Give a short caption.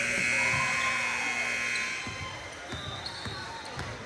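A basketball bouncing on a hardwood gym floor during a game, with players and spectators calling out and the echo of a large hall.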